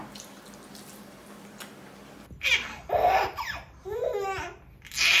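A baby laughing and squealing in several short bursts, starting about halfway in.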